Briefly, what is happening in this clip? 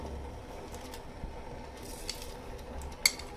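Granulated sugar poured from a glass tumbler into a pot of water, a metal spoon scraping and clinking against the glass as it pushes the sugar out.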